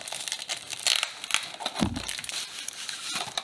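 Crinkling and crackling of plastic wrap, cardboard box flaps and foil booster packs being handled as Pokémon card packs are pulled from their box, with a dull knock about two seconds in.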